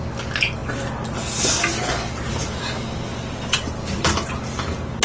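Eating at a table: jajangmyeon noodles being slurped and chewed, with scattered clicks of chopsticks and a metal fork against plates and bowls. The sharpest click comes near the end.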